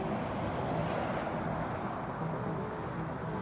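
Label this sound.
jet airliner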